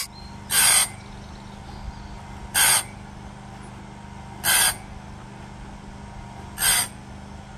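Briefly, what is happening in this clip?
Electric chainsaw sharpener, its grinding wheel brought down on the teeth of a sawmill bandsaw blade one after another.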